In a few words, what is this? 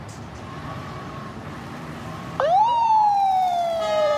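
siren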